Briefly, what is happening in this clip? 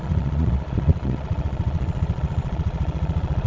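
Motorcycle engine idling with a rapid, even putter.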